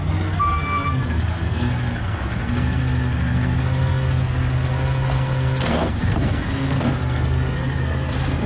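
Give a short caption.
Peterbilt 320 side-loader garbage truck, running on compressed natural gas, working its automated arm: the engine speeds up and slows as the arm lifts a recycling cart and tips it into the hopper. Several loud knocks come as the cart bangs against the truck, and the engine pitch sweeps upward shortly before the sound drops to a quieter steady idle.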